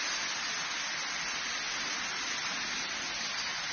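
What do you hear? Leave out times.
Model trains running on a layout.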